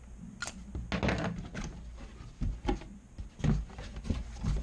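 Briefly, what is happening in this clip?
Cardboard packaging being handled and opened: irregular knocks, thumps and scraping as a large box is shifted on a wooden bench and its flaps are pulled open.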